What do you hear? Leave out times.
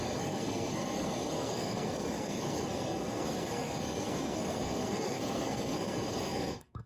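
Gas blowtorch burning with a steady rushing noise as it heats the old track rod end on a car's suspension arm so it will unscrew.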